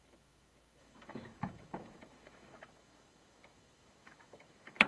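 Scattered light knocks and clicks: a cluster about one and a half seconds in, and a sharp click near the end.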